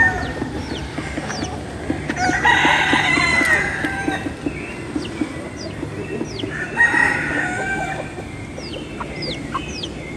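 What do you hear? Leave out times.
A flock of domestic chickens.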